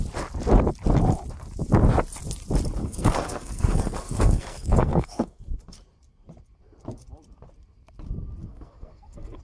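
Quick footfalls on wooden boardwalk boards, about two a second, mixed with the rustle and knocking of a jostled handheld microphone. They stop about five and a half seconds in, and a voice comes near the end.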